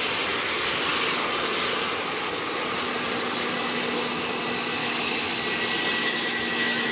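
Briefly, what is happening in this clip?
Loud, steady jet airliner engine noise.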